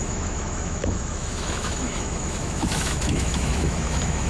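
Insects trilling with one steady high note, and a few soft footfalls on grass; a sharp click sounds about a second in.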